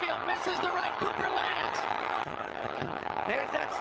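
Boxing broadcast sound: arena crowd noise with shouting voices and a few dull thuds, with a brief dropout about halfway through.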